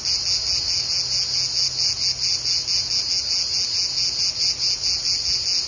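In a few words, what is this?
insect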